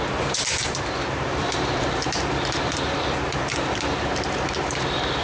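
Adhesive tape being picked and peeled off a laptop's LCD ribbon-cable connector by fingernails: irregular short crackles and clicks, the loudest cluster about half a second in.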